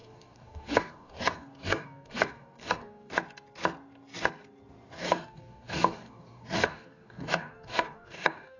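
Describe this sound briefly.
Kitchen knife cutting Japanese long green onion and onion on a wooden cutting board. First comes a quick run of crunchy slices.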